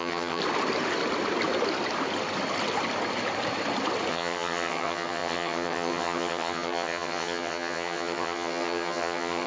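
Shallow rocky river rushing over stones, a steady dense rush of water that drops away about a second before the end.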